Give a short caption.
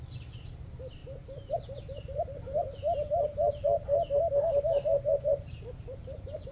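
Caged alimokon decoy doves cooing.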